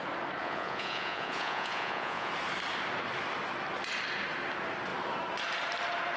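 Ice hockey play in an indoor rink: a steady din of skates on the ice and the arena, broken by several sharp clacks of sticks striking the puck or ice a second or more apart.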